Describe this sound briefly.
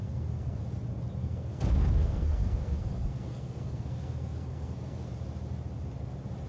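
Pilot boat's engine running steadily at speed alongside a cargo ship, with water rushing between the hulls and wind buffeting the microphone.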